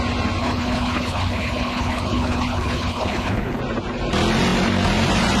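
Towed howitzer firing: a sudden loud blast about four seconds in, lasting about a second and a half over a steady low rumble.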